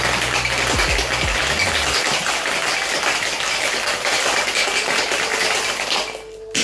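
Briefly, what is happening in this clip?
Ice cubes rattling hard inside a metal tin-on-tin cocktail shaker during a hard shake.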